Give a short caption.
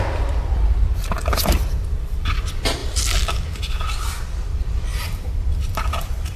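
Kittens scuffling on cardboard: claws scratching and scrabbling, with many small clicks and taps.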